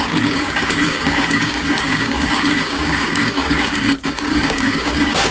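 Fiorenzato Pietro hand grinder's flat burrs grinding coffee beans at an espresso setting as the handle is cranked: a continuous, very noisy grinding. It breaks off briefly about four seconds in, gives a sharp click a little after five seconds, and stops just before the end.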